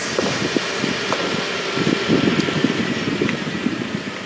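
Car travelling slowly along a wet road: steady tyre hiss with engine noise, growing quieter toward the end as the car slows.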